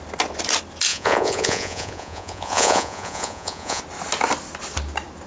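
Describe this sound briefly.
Cardboard packaging being handled and opened: an irregular string of sharp clicks, taps and scrapes as the box is slid open and the inner tray's flaps are lifted.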